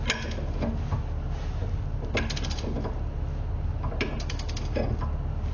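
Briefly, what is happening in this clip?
Click-type torque wrench ratcheting in short bursts of clicks as a hitch-receiver bolt is tightened toward its torque setting, over a steady low hum.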